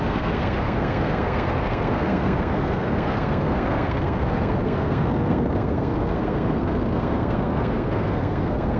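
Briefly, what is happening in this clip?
Loud, steady rush of wind buffeting the microphone of a camera in fast flight under a miniwing.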